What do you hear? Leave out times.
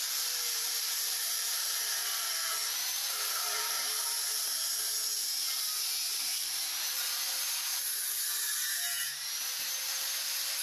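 Angle grinder cutting through metal legs: a steady high whine over grinding noise, its pitch sagging and recovering as the disc bites.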